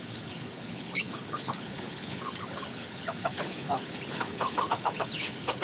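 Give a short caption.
Chickens and chicks calling: a single rising call.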